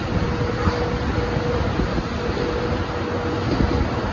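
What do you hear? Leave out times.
Steady running noise of a locomotive-hauled passenger train, 12-series coaches behind an ED75 electric locomotive, with a constant hum over the rumble.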